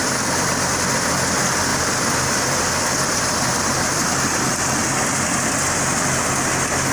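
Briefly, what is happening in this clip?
Thresher running steadily as whole dry chickpea plants are fed into its hopper: a constant loud rushing rattle of straw and pods through the threshing drum over the low hum of the machine.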